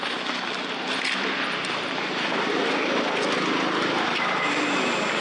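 Steady engine noise of a passing motor vehicle, growing louder about one and a half seconds in, with a few short sharp clicks over it.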